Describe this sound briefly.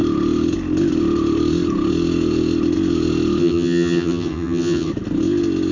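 Dirt bike engine running while riding, its note wavering a little with the throttle.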